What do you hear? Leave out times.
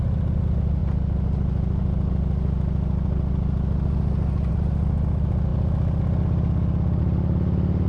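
Motorcycle engine running steadily under way, a low continuous drone.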